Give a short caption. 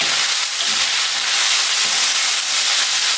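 Crushed shallots hitting hot oil in a non-stick kadai with frying coconut pieces.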